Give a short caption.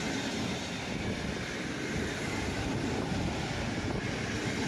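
Locomotive-hauled passenger coaches rolling past along the platform track: a steady rumble and hiss of wheels on rail that slowly grows louder.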